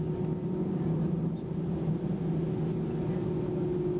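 Airbus A320-214's CFM56-5B engines running at low taxi power, heard from inside the cabin: a steady drone with a low hum and a steady mid-pitched whine over airflow noise.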